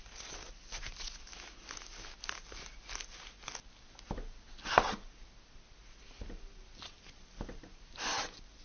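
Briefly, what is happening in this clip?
Gloved hands working yeast doughnut dough on a wooden board: kneading, tearing it into pieces and rolling them into balls, a close run of soft squishes, tears and light taps.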